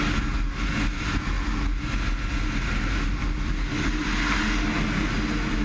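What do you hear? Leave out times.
Two-stroke 800 snowmobile engine running hard at speed, heard from on board the 2001 Polaris RMK 800, with wind and track rush.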